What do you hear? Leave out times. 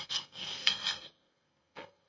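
Kitchen knife cutting a soft white slab into strips on a ceramic plate. It makes about six scraping strokes, each with the blade rasping against the plate, and light clicks between them.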